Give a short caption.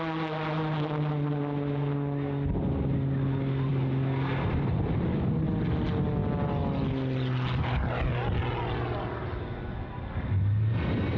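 A propeller-driven aerobatic plane passing low, its engine note falling steadily in pitch, over the rush of jet exhaust.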